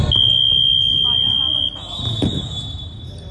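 Basketball scoreboard buzzer sounding one steady high tone for about a second and a half, marking the end of the quarter, followed by a fainter tone that fades out. A single sharp knock, like a ball bounce on the hardwood floor, comes about two seconds in.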